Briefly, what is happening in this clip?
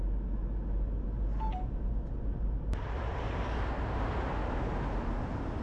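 Alfa Romeo car on the move, heard from inside the cabin: a steady low rumble of engine and road.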